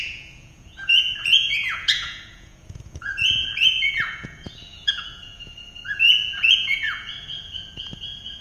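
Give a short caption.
Cockatiels singing and chattering.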